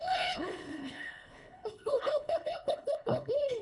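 A young child laughing in two bouts of quick, high-pitched 'ha-ha-ha' pulses, each ending in a drawn-out falling note: the first just after the start, the second from about two seconds in until near the end.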